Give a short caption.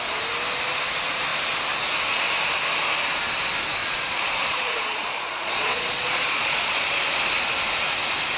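DeWalt angle grinder with a flap disc grinding down spot welds on a metal frame: a steady, loud hiss of abrasive on metal, the motor's pitch sagging and recovering as the disc is pressed on and eased off.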